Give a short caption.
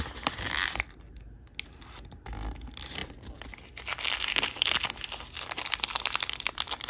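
Toy blind-bag packaging being torn open and crinkled by hand. The rustling and crackling comes in several bursts, with short quieter pauses between them.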